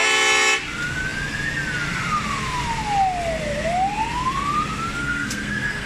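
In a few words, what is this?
fire engine siren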